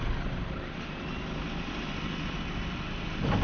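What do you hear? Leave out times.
Truck-mounted boat loader running as it lowers a boat from the truck's roof rack down to the ramp: a steady motor whine over a low rumble.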